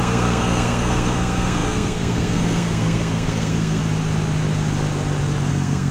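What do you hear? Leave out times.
Motorcycle engine running at a steady cruise.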